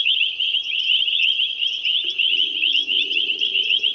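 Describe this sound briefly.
Steady night chorus of calling insects and frogs at a waterhole: a dense, shrill trilling throughout.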